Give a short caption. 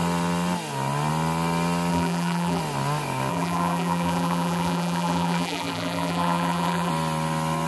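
Two-stroke petrol chainsaw running at high revs while cutting through a log.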